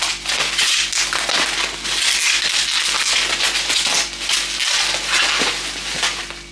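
Clear plastic wrapping crinkling and rustling in irregular bursts as it is pulled off a nail polish bottle, dying down near the end.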